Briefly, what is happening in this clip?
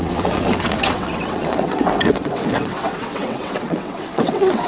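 Leaves and branches brushing and scraping against the hull of a canoe carried overhead, with footsteps through thick undergrowth and scattered sharp snaps and knocks.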